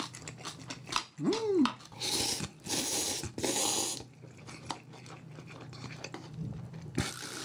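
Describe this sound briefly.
A person slurping instant cup noodles (Shin Ramyun) and chewing, in repeated short, noisy slurps. A few short vocal noises come between the slurps.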